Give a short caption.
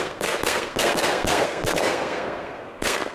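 Argento Cobalt firework battery firing.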